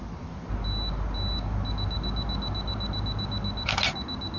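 Camera self-timer beeping at a high pitch, two short beeps and then rapid beeping, with the shutter clicking about four seconds in. A low rumble sits underneath from about a second in.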